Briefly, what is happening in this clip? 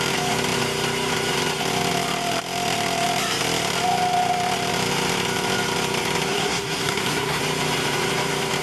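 Small gas engine of a hydraulic log splitter running steadily while logs are split.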